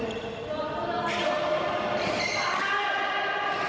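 A badminton rally in a large, echoing hall: sharp strikes of a Flypower Cakra racket on a shuttlecock, about a second apart.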